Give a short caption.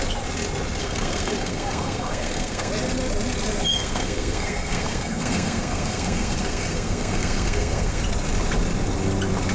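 A vehicle engine running steadily at low speed.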